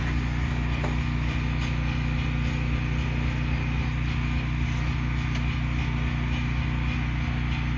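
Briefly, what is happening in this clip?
Tri-fuel portable generator engine running at a steady speed with a low, even hum, still without load before the transfer puts the house and batteries on it.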